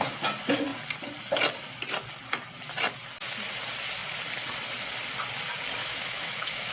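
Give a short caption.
Clams simmering and sizzling in a wok.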